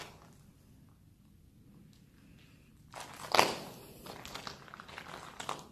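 A quiet stretch, then footsteps crunching on gravel from about two and a half seconds in, an irregular run of steps with one louder crunch soon after they start.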